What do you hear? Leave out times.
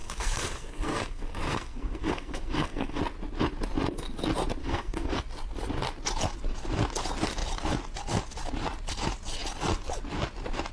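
Close-miked biting and chewing of hard white ice: a dense, continuous run of crisp crunches and cracks as chunks are bitten off and ground between the teeth.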